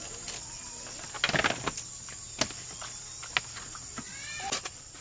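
Light knocks and clatter of plastic lids being set and pressed onto plastic storage boxes, the loudest cluster about one and a half seconds in, over a steady high insect buzz.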